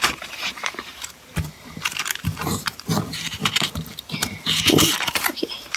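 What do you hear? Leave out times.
Plastic bag crinkling and rustling as stickers and small fingerboard parts are handled, with irregular sharp clicks of small items.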